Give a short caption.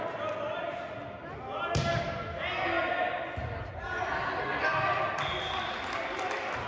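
Several voices of players and spectators talking and calling out in a large echoing gym, with sharp thumps of a volleyball being hit or bounced on the hardwood floor.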